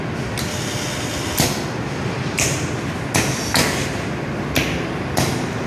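Sharp mechanical clicks, about one a second and seven in all, the loudest about three and a half seconds in, a few followed by a short hiss. They come from a PLC-controlled pneumatic automation trainer switching its valves and relays as it steps through its sequence.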